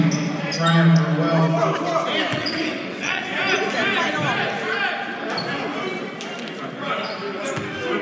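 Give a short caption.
Basketball bouncing on a hardwood gym floor among many short knocks, with players and spectators talking and calling out, echoing in a large hall.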